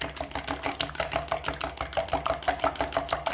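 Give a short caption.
Chopsticks beating eggs in a plastic measuring jug: rapid, even clicking as the sticks strike the jug's sides.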